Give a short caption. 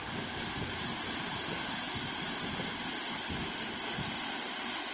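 Dredged slurry of seawater, sand and mud from a cutter suction dredger pouring as a heavy spray into a barge's flooded hold: a steady, loud rushing splash.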